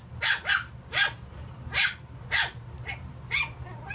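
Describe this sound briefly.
Tiny puppy yapping.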